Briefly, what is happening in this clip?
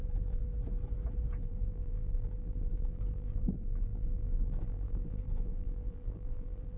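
In-cab sound of a lifted Honda CR-V driving over a rough dirt road: a steady low rumble of engine and tyres, a constant faint whine, and occasional small knocks and rattles.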